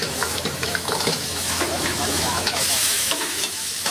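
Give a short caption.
Wok stir-frying: a metal ladle and spatula scrape and clank against a steel wok over a high gas flame, with steady sizzling.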